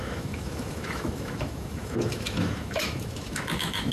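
Near quiet, with a few faint clicks and taps about two and three seconds in and a small cluster near the end; no engine is running.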